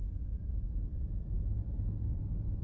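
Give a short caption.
Quadcopter camera drone in flight.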